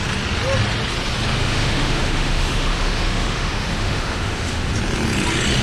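Street traffic heard from a moving cycle rickshaw: a car and motorbikes passing close by over a steady, heavy low rumble of road and wind noise.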